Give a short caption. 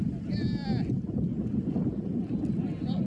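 Wind buffeting the microphone, a dense low rumble throughout.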